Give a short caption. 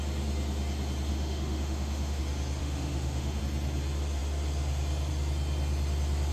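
Dual-action polisher with a foam pad running steadily while it is worked across car paint with polish: a constant low hum that swells a little now and then.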